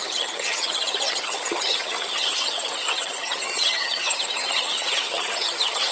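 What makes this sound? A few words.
birds and stream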